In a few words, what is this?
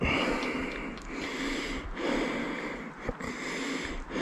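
breathing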